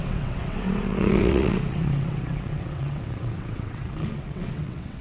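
Engine of a passing vehicle, growing louder about a second in, then fading away with its pitch wavering.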